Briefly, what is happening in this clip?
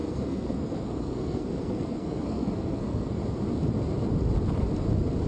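Wind buffeting and road rumble picked up by a handlebar-mounted action camera on a moving bicycle, a steady noise that swells and eases several times.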